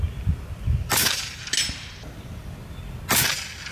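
Two shots from a .22 RAW HM1000X LRT PCP air rifle, a couple of seconds apart, each a sharp crack. Each shot is followed about half a second later by a fainter crack.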